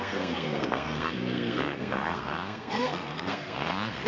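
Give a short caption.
Super Mini dirt bike engine revving hard and easing off over and over.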